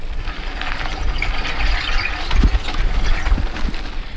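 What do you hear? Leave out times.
Mountain bike ridden along a dirt trail: tyres rolling and crunching over dirt and dry leaf litter, with wind rumbling on the camera microphone.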